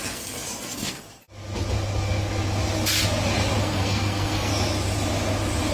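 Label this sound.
train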